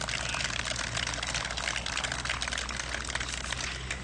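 Steady low engine drone of road traffic, with a scatter of faint ticks over it.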